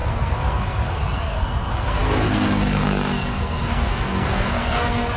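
Electric SAB Kraken 580 RC helicopter flying at a low head speed of about 1500 RPM: a steady rotor and motor hum with a whine whose pitch bends, swelling to its loudest about three seconds in.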